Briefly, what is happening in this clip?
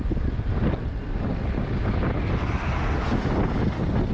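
Hero XPulse 200 4V motorcycle's single-cylinder engine running steadily on the move, mixed with heavy wind rumble on the helmet microphone.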